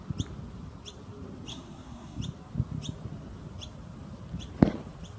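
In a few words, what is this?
bird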